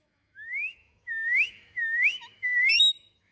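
A run of four short rising whistles, one about every half second, the last breaking into a brief shrill chirp; two sharp clicks come just before them.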